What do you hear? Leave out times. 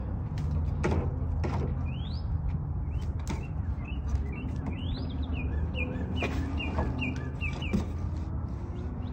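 Small birds chirping in runs of short, quick rising notes, repeated several times, over a low steady rumble, with a few sharp clicks.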